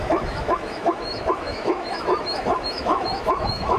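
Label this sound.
zebra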